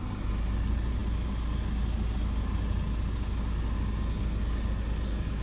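A steady low rumble, beginning about half a second in and holding level, with a short tick right at the start.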